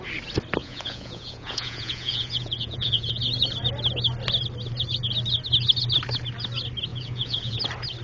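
Dozens of baby chicks peeping together in a brooder: many short, falling chirps overlapping in a dense chorus that thins near the end. A low steady hum runs underneath, with a few light knocks.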